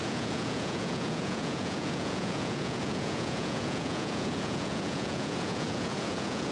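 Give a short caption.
Ocean surf breaking on a sandy beach: a steady, even rush of noise without a clear wave-by-wave rise and fall.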